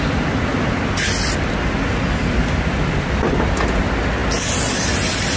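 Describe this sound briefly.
Hissing spray in short bursts: four quick squirts, one more.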